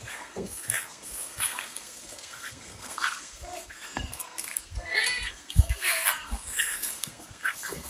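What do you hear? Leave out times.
Footsteps and rustling on a dirt and grass hillside path.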